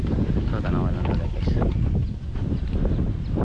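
Wind buffeting the camera's microphone: a steady, heavy rumble, with snatches of a voice in it.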